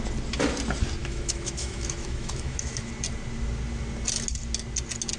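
Scattered light clicks and rattles from a steel tape measure being handled against a wheel hub, with a sharper knock about half a second in and a cluster of clicks near the end. A steady low hum runs underneath.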